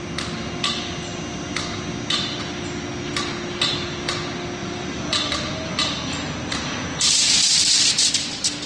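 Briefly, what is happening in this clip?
Steady machinery hum in an industrial shop.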